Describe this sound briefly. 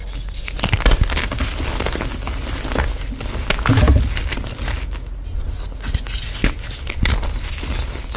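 Hands crushing a block of reformed gym chalk and squeezing its crumbled chunks in a bowl of loose chalk powder: dry, irregular crunches and crumbling, with the powder rustling between the fingers and a few sharper snaps as larger pieces break.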